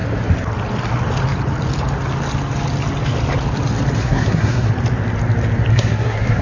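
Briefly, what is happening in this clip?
Steady low hum under a noisy wind rush on the microphone.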